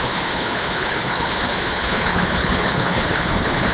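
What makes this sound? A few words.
drone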